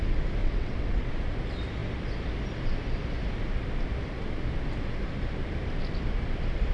Soundscapes > Urban
Subject : Recording the Jardin Du Palais in Albi. Here facing the river to the north. Date YMD : 2025 July 25 09h29 Location : Albi 81000 Tarn Occitanie France. Soundman OKM-1 in ear binaural microphones. Weather : Light grey sky (with small pockets of light). A few breezes About 16°c Processing : Trimmed and normalised in Audacity.